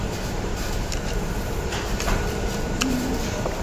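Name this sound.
handling noise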